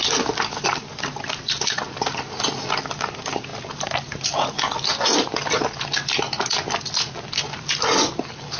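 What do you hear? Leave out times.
A person chewing and biting food at the mouth, heard very close through a clip-on microphone: many short, irregular wet clicks and crunches.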